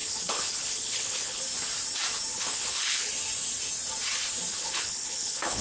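Footsteps and shoe scuffs on a concrete floor, a few scattered light knocks, over a steady hiss; a low rumble comes in near the end.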